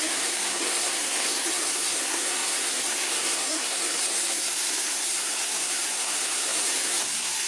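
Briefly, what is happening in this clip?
Vacuum cleaner running steadily, its hose nozzle sucking up rolled oats and small grains, which rattle and crackle as they are drawn into the hose.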